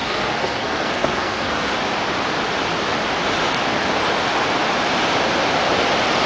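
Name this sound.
waterfall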